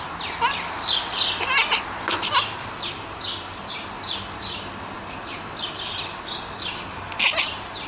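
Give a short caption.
Domestic cat chattering at birds: rapid runs of short, high chirps and clicks.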